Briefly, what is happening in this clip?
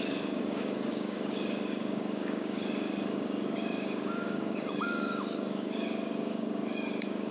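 Outdoor ambience.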